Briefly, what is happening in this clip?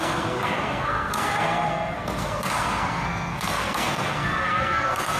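Badminton rackets striking a shuttlecock during a doubles rally.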